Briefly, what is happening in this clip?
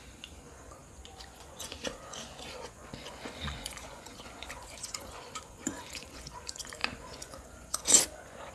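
Close-miked mouth sounds of a man eating spicy noodles.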